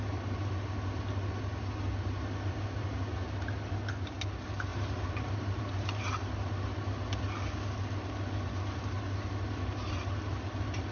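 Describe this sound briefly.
Chopped chicken cooking in sauce in a pot with a light sizzle.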